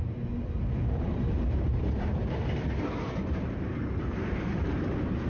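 Railcars of a passing train rolling by close at hand, a steady low rumble of wheels on track.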